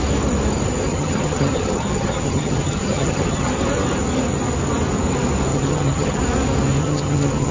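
Honeybees buzzing steadily around an open hive and the brood frame lifted out of it, with an unchanging high-pitched tone running under the buzz.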